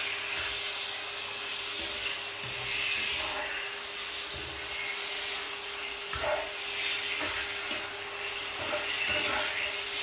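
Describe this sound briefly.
Pork belly pieces sizzling in hot oil and caramelised sugar in a wok.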